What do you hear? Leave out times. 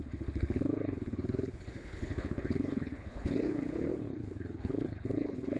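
Asian Beast 250 dirt bike's engine and exhaust running at low road speed, the throttle opened and eased off several times so the pulsing beat rises and falls.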